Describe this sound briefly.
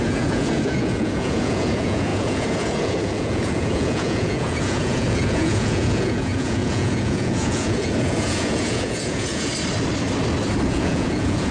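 Double-stack intermodal freight train's container well cars rolling past close by: a steady rumble of steel wheels on rail with clickety-clack over the rail joints and a light wheel squeal.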